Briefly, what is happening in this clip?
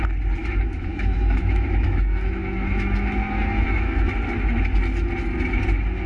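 Renault Twingo R1 rally car's four-cylinder engine heard from inside the cabin, revving hard, its pitch rising and falling again and again, over a heavy rumble of road and wind noise with scattered knocks.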